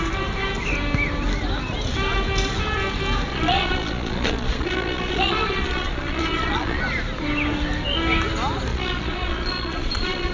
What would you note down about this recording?
near a children's playground, trumpeters in the background, walkers, may 1st . (sennheiser ambeo smart headset)